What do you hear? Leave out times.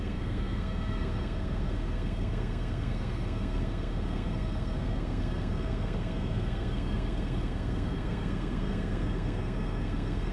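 Helicopter in flight: a steady, loud drone of rotor and turbine with a high whine over a deep rumble.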